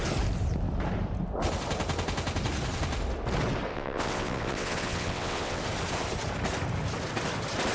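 Continuous battle gunfire: machine-gun fire and scattered shots mixed with booms, with a fast, even run of shots from about one and a half to four seconds in.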